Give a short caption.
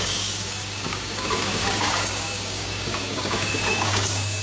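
Automatic pencil sharpener assembly machine running.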